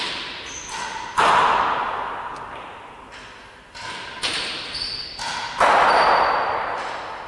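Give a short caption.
Racquet-sport rally in an enclosed court: a hard ball cracking off racquets, walls and floor in quick succession, each hit ringing in the hall, with a few louder hits among them.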